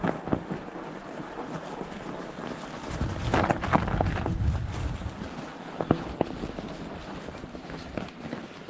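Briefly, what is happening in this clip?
Electric fat-tire bike riding through shallow snow.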